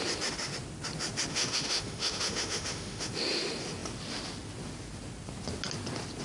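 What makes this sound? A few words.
cat scratching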